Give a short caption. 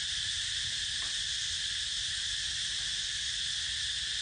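Steady chorus of insects: a constant high-pitched buzzing drone.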